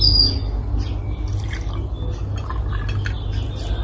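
Zobo (hibiscus drink) poured from a glass jug into a glass, with faint trickling and dripping.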